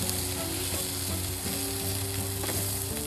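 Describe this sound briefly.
Burger patties sizzling steadily on a grill mat over a hot gas grill as they are flipped with a slotted metal spatula, with a few brief scrapes of the spatula.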